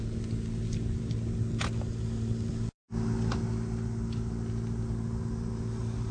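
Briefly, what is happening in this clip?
A steady low mechanical hum, like an idling engine, with a few sharp crackles from a small wood fire grilling a slab of meat.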